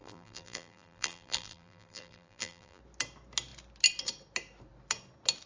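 Socket wrench ratchet clicking in irregular runs of sharp ticks while tightening the cylinder head bolts of a Mercury 3.3hp two-stroke outboard powerhead.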